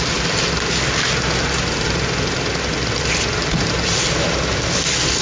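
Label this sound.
ribbon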